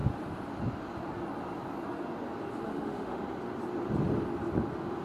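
Queensland Rail NGR electric multiple unit approaching slowly along the station platform with a steady hum. A few low thumps come about half a second and half a second in, and again around three and a half to four and a half seconds in.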